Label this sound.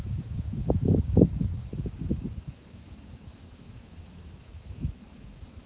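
crickets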